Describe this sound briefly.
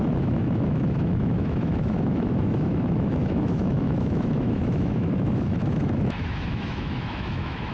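Diesel-hauled passenger train running past at speed, a loud, steady low rumble.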